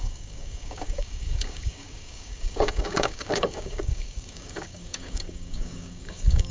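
Small wooden fishing boat on the water: low knocks and water lapping against the hull, with a short run of sharp knocks and clicks about halfway through.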